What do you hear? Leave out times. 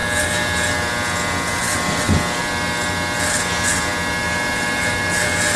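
Electric hair clippers running with a steady buzz while cutting hair, with scattered small clicks.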